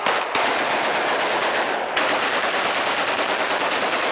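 Celebratory gunfire from rifles fired into the air: a couple of separate shots, then from about half a second in a continuous, rapid stream of automatic fire that does not let up.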